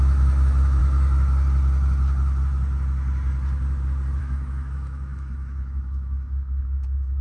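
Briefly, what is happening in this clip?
Mercedes-AMG G65's twin-turbo V12 idling.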